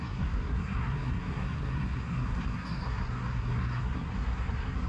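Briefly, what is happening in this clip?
Freight train cars rolling past at low speed: a steady low rumble with a few faint wheel clicks, heard from inside a car cabin.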